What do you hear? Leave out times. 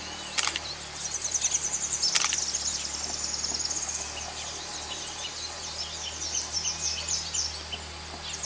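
Tropical forest ambience: small birds chirping and trilling high-pitched throughout, with a few sharp clicks.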